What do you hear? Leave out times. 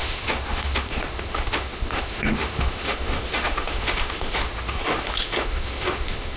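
Chewing and mouth sounds of two people eating rice with chicken liver curry and egg curry by hand.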